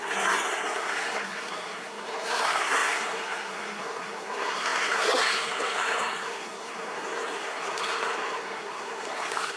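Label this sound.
water waves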